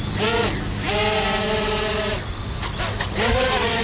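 Blade 200QX quadcopter's small electric motors and stock propellers whining, the pitch swelling up and falling back again and again as the throttle changes, holding steady for about a second in the middle. A low thump comes about three and a half seconds in.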